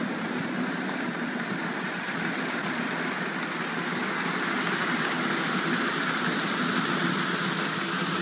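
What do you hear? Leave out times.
Model freight train running on its track: a fine, steady rattle of wheels on rail.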